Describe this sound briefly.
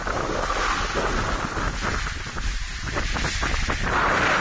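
Snowboard sliding and carving over packed snow: a continuous hiss of the board on the snow, with louder scraping surges as the edges dig in on turns.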